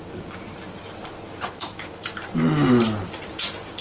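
Wet mouth clicks and smacks of someone eating a fried king prawn with his fingers, with one short hummed "mmm" of enjoyment falling in pitch about two and a half seconds in.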